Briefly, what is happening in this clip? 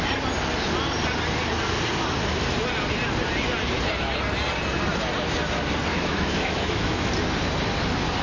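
City street noise: steady traffic with a low engine hum from idling vehicles, under the indistinct chatter of people nearby.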